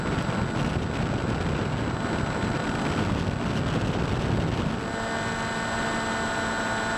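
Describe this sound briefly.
Onboard sound of a Ranger RC FPV plane in flight: its motor and propeller hum steadily over wind rushing past the airframe.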